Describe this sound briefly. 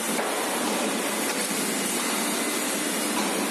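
Forging-shop machinery running: a loud, steady hiss and hum with a constant low tone, and a few faint knocks of metal.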